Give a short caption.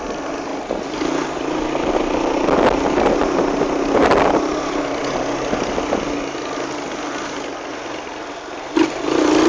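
Motorcycle engine running, revved up in short bursts several times.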